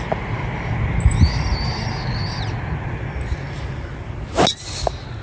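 Golf driver striking a ball off the tee: a single sharp crack about four seconds in. Before it, a bird gives a drawn-out whistled call about a second in.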